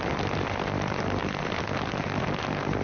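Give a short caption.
HobbyKing Elite 5010 274 kV brushless motor driving an 18x4 carbon-fibre propeller on a thrust stand.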